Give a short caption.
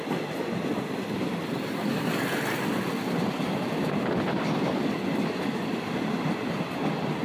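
Passenger train coaches rolling along the track, heard from an open coach window: a steady rumble of wheels on rails.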